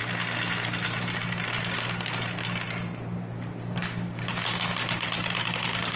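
Metal telescoping light stand pole rattling and scraping as it is handled, in two stretches of rapid clicking. The second stretch, from about three and a half seconds in, is louder.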